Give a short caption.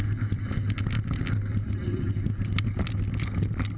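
Mountain bike riding fast down a dirt trail, heard from a camera mounted on the bike: a steady rush of wind on the microphone and tyre noise on the dirt, with frequent small clicks and rattles from the bike running over stones and roots.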